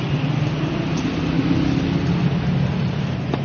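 Street traffic: a motor vehicle's engine running as a steady low drone, with a sharp click near the end.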